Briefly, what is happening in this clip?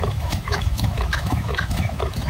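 Hoofbeats of a grey horse trotting on a soft dirt arena: a steady run of short, dull thuds.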